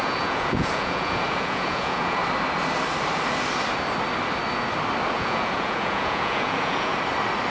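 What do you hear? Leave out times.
Boeing 757-200 jet engines running at taxi power, a steady rushing noise with a faint high whine.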